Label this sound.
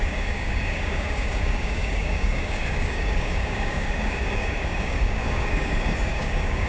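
freight train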